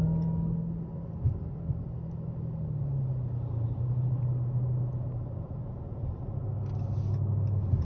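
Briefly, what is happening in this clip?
Dodge Hellcat's supercharged 6.2-litre HEMI V8 cruising on the freeway, heard from inside the cabin. The engine drones steadily.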